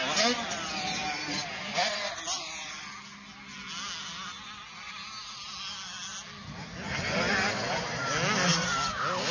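Dirt bike engines revving on a hill climb, their whine rising and falling in pitch. The sound fades to a lower level in the middle of the stretch, then grows louder again near the end.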